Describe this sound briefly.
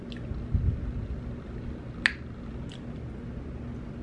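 Close-miked chewing and biting on sauced barbecue pork ribs: wet lip smacks and sharp mouth clicks, scattered irregularly. A steady low hum runs underneath.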